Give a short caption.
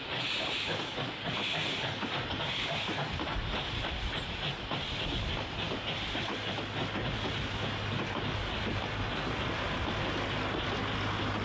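Steam train passing close by.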